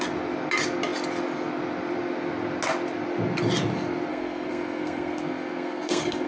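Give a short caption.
A spoon knocking and scraping against an aluminium pressure cooker while thick curry is stirred and scooped out: scattered sharp clicks and clatters.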